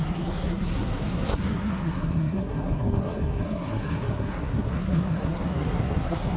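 Wind buffeting the microphone over water rushing past the hull of a sportfishing boat under way on open sea: a steady low rumble.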